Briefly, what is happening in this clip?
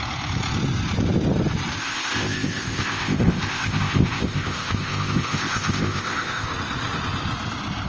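Farm tractor engine running steadily under load while it pulls a multi-row seed planter across the field.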